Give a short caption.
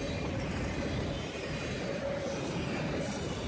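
A train rolling past.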